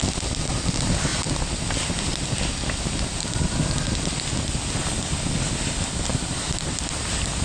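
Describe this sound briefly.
A young wood fire of feather-stick shavings and split kindling crackling, with frequent sharp, irregular pops and ticks as it catches.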